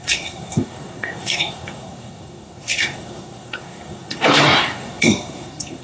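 Scissors snipping through the rubbery skin of a frog-shaped squishy stress ball: a few short, crisp snips about a second apart. About four and a half seconds in, a louder, longer handling noise of the cut rubber as the halves are pulled apart, then one more sharp click.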